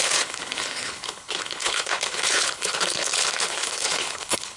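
Figurine packaging being unwrapped by hand: irregular crinkling and rustling with a few sharper clicks, the sharpest about two seconds in.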